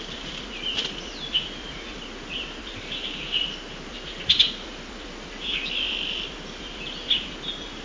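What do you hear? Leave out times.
Several songbirds calling and singing, a busy string of short, high chirps and trills with a few sharp clicks mixed in.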